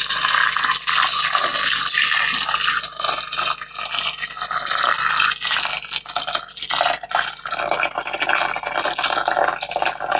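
Boiling water being poured into a pot of pearl barley and ribs, a pour that swells and eases in strength as it goes.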